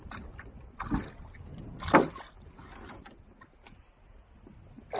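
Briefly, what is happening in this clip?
Scattered knocks, rustles and splashy noises in a canoe as a hooked bass is fought to the boat on a bent spinning rod.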